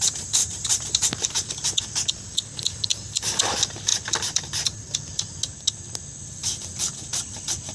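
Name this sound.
grater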